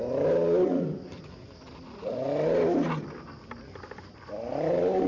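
Tiger roaring: three long, deep calls about two seconds apart, each lasting about a second.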